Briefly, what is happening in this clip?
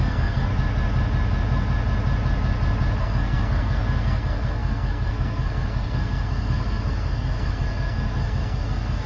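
Standing diesel locomotives idling with a steady low rumble and a faint whine.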